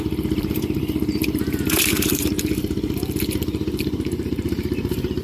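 A small engine-driven water pump runs steadily with an even, fast chug while it drains the pond. Hands grab in the wet mud over it with short squelches and splashes, the loudest about one and a half seconds in.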